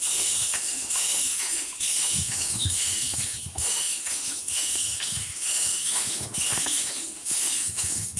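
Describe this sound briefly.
Gir cow being milked by hand into a steel pot: a rhythmic run of squirts of milk hissing into the milk already in the pot, one squirt for each squeeze of the teat.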